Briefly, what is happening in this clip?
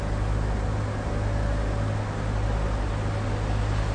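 Boat's engine running steadily, a low drone with a faint regular pulse, heard from inside the cabin.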